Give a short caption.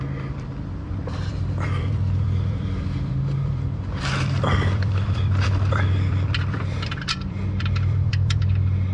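A steady low engine hum that swells and fades at times, with scattered light clicks and scrapes of parts being handled.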